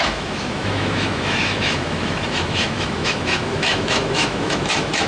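A small knife cutting and scraping along the stiff midrib of a large anthurium leaf. It makes a run of short crisp crunches and scrapes, irregularly spaced, one just after the start and most of them in the second half.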